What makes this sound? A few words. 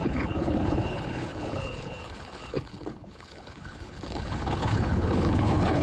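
golf cart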